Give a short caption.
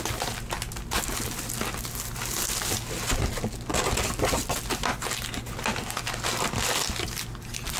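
Foil wrappers of 2018 Donruss Football trading-card packs crinkling and tearing as the packs are opened by hand, in an irregular run of crackles.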